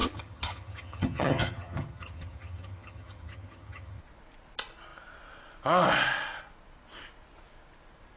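Scattered sharp clicks and smacks of a person eating, with a fuller mouth sound about one and a half seconds in. Then a loud, drawn-out 'ah' of satisfaction about six seconds in.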